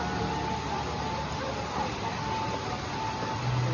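Steady rush of the Ginzan River's water flowing through the hot-spring town.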